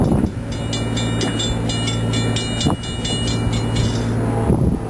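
Diesel locomotives of an approaching Norfolk Southern freight train, a steady low engine drone.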